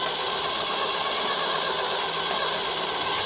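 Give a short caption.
The motor and gear drive of a radio-controlled Mustang car whine as it drives, heard from on board, the pitch rising and falling with the throttle.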